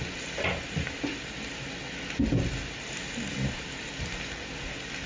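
Metal kitchenware being handled on a counter: a stainless steel colander and a pot give a few short knocks and clinks, the strongest about two and a half seconds in, over a steady hiss.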